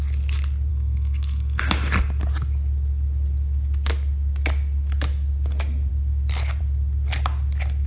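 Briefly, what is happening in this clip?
Thin plastic heart-shaped slime tray crackling and clicking as it is flexed, with slime peeling away from the plastic as it is emptied into a glass dish.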